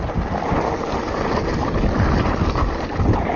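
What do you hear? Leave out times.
Mountain bike riding fast down a rocky dirt trail: tyres crunching over gravel and stones and the bike rattling with many small knocks, with wind buffeting the microphone.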